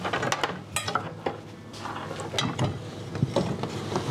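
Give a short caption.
Handheld immersion blender running in a crock of thick, slow-cooked blueberry-apple sauce, pureeing the soft fruit. Its blade churns the sauce with irregular wet splattering and clicks over a low motor hum.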